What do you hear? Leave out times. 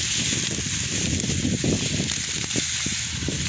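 Continuous dry crackling and rustling of ripe grain stalks, many small irregular crackles at a steady level.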